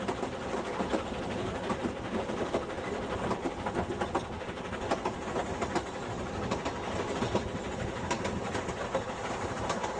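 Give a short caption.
Narrow-gauge steam train on the move, heard from a carriage window: the coaches rattle and clatter steadily over the track as the Double Fairlie steam locomotive works the train uphill.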